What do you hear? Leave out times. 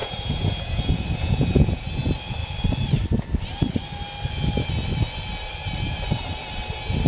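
Radio-controlled scale bulldozer's electric drive motors and gearboxes whining as it drives and turns on a dirt pile.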